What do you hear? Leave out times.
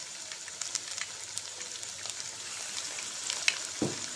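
Batter-coated ridge gourd slices deep-frying in hot oil in a wok: a steady sizzle with scattered crackles and a few sharper cracks.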